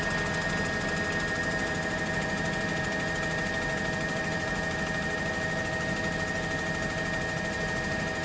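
Steady, unchanging engine drone of a news helicopter, with a constant high whine over a low hum.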